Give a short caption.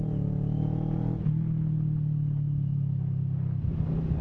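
Motorcycle engine running at low revs.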